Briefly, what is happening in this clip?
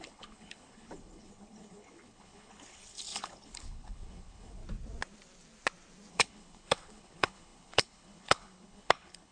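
Kindling being chopped for a campfire.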